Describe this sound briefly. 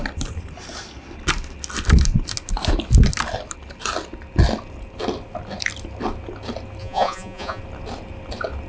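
Close-up chewing of stir-fried instant noodles, with irregular wet mouth clicks and smacks.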